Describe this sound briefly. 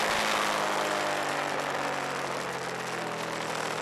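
Vehicle engine running on the move, with road and wind noise.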